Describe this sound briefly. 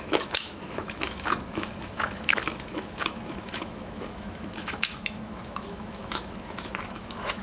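Crispy fried chicken crunching as it is bitten, chewed and pulled apart: many short, sharp crackles at irregular intervals.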